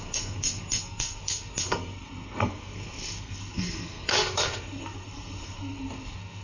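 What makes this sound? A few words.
gas lighter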